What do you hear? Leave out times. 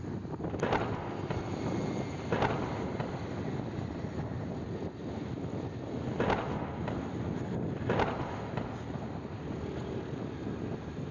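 Wind buffeting the phone microphone over road and engine noise from a moving two-wheeler, with about eight sharp knocks scattered through it.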